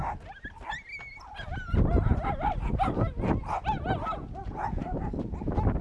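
Dog barking over and over in quick succession, louder and more rapid from about one and a half seconds in.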